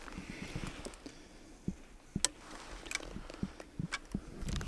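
Footsteps crunching slowly through dry grass and leaf litter, with irregular sharp clicks and twig snaps, one louder about halfway through.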